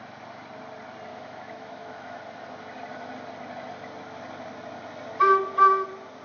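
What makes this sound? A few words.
boat horn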